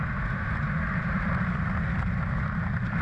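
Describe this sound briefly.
Loud, steady freefall wind rushing over a skydiving camera's microphone.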